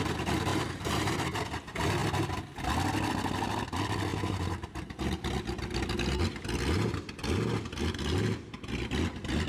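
Lifted Jeep Willys mud truck's engine running as the truck drives off, its revs rising and falling several times as the throttle is worked.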